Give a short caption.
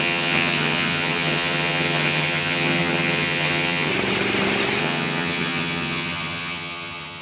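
Traffic passing on a wet road.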